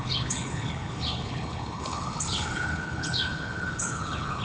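A siren wailing slowly, its pitch sinking, rising and sinking again, while small birds chirp over it, short high chirps about once a second.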